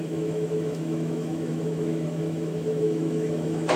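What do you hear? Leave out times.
A steady low hum, like a running appliance or motor.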